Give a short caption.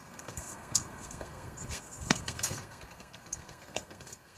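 A football knocking and bumping on wooden decking as a dog plays with it.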